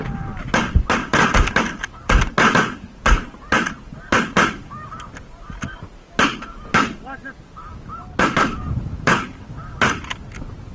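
Snow goose calls: a rapid, overlapping run of short, shrill honks, about two a second.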